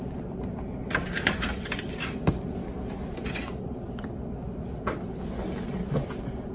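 A few scattered light clicks and taps from a knife and a cake tray being handled, over a low steady room hum.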